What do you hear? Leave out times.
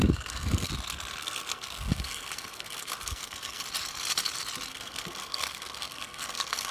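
Steady hiss of falling rain, broken by a few short, low rumbling thumps.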